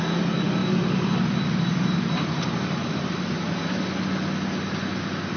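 Car engine idling: a steady low hum, with a faint steady high whine above it.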